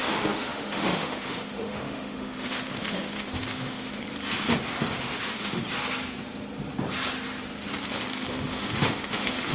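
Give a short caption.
Plastic-wrapped towel packs rustling and crinkling as they are handled and packed into a cardboard carton, with a couple of sharper knocks. A steady low machine hum runs underneath.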